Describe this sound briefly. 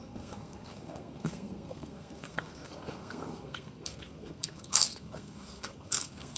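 Close-up eating sounds.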